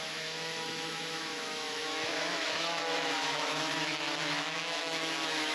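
Small quadcopter drone in flight, its propellers giving a steady buzzing whine made of several tones, growing louder about halfway through.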